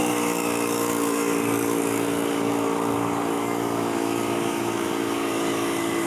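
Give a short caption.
Engine of a large yellow model dump truck carrying a seated driver.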